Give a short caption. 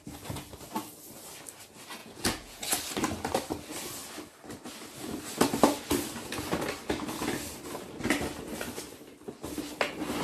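Cardboard box and clear plastic packaging tray handled and pulled apart while a toy truck is unboxed.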